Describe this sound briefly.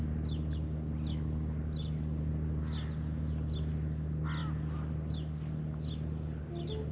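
Birds calling over a steady low mechanical hum: a continual run of short, high, falling chirps.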